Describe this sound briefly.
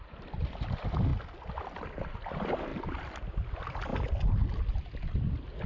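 Shallow river water splashing and sloshing as a trout is scooped into a landing net, in uneven bursts. Gusts of wind buffet the microphone with low rumbles.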